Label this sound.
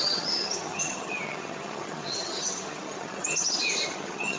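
birds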